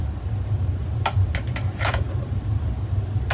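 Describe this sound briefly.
Small metal hardware (washers, nuts and a small bracket) clicking and clinking as it is handled and fitted by hand: scattered clusters of sharp clicks over a steady low hum.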